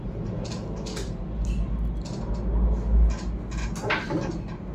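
Room tone with a low steady hum and scattered small clicks and knocks, and a brief faint voice sound about three quarters of the way through.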